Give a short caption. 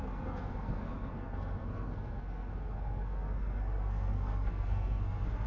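Motorboat engine running steadily under way, with wind and water noise on the microphone.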